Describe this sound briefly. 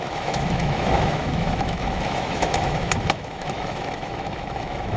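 Heavy thunderstorm rain: a steady loud hiss peppered with many sharp individual strikes, with a few low swells along the way.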